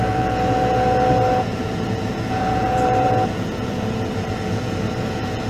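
Spray booth exhaust fan running steadily, with a steady two-tone hum over it that cuts out about a second in, comes back briefly, and stops again about three seconds in.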